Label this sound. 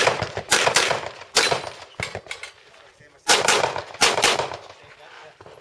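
handgun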